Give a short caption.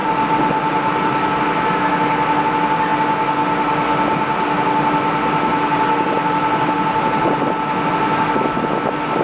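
Boat engines running steadily at cruising speed, a constant drone with an unchanging high whine, over rushing water and wind on the microphone.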